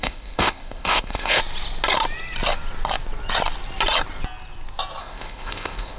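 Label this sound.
mixing bowl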